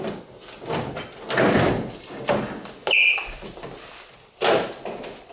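Plastic front bumper cover of an EK Honda Civic being handled and pushed into place, with rubbing and knocking against the body. There is a sharp click with a brief ring about three seconds in.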